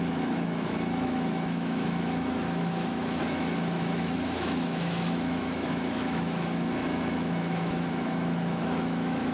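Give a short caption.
Tour boat's engine running at steady speed, a constant low drone with a faint steady whine above it, over an even rush of noise.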